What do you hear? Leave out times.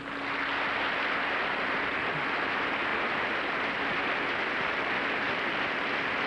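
Banquet audience applauding.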